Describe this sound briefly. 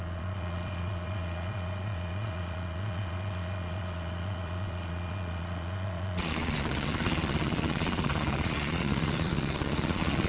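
Army helicopters heard across several short takes.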